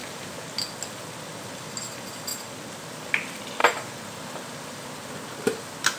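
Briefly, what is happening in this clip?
Onion-tomato masala frying in oil in an aluminium pot: a steady sizzle, broken by scattered sharp clicks and pops.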